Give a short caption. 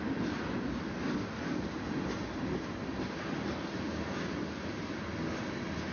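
A freight train's tank cars and covered hoppers rolling past at speed: a loud, steady rumble of steel wheels on rail, with clickety-clack and scattered sharp clicks as the wheels cross the rail joints.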